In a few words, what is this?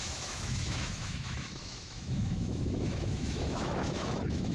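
wind noise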